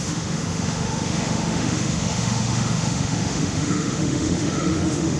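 Steady outdoor background noise: a low rumble under an even hiss, with one sharp click near the end.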